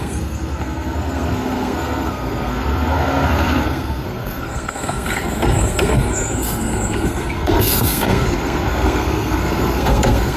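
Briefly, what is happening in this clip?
Mack LEU garbage truck with a McNeilus Atlantic front-loader body and Curotto-Can arm.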